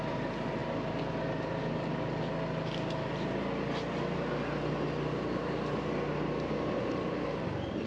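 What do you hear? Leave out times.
Motorcycle engine running steadily, with road and traffic noise around it.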